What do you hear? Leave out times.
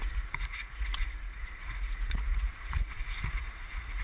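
Mountain bike riding fast down a gravel and dirt forest trail: steady wind rush and tyre rumble, with sharp knocks and rattles of the bike over bumps.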